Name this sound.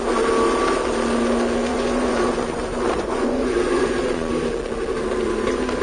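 car engine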